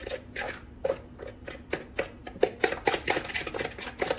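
A utensil stirring a thick yogurt-and-egg marinade in a bowl: a run of quick, irregular taps and scrapes against the bowl.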